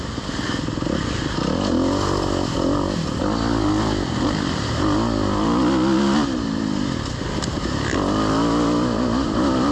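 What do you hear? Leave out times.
Off-road dirt bike engine running hard.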